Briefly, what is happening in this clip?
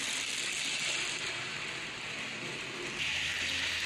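N scale model freight train running on its track close to a small camera microphone: a steady rushing, clicking noise of the little metal wheels on the rails and the locomotive's motor.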